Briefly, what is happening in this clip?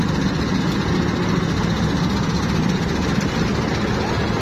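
Combine harvester running under load while cutting and threshing paddy: a steady, loud drone of engine and threshing machinery.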